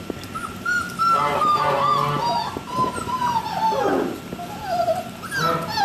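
Colorado Mountain Dog puppy whines and yelps: a run of high-pitched calls starting about a second in, some of them sliding downward in pitch.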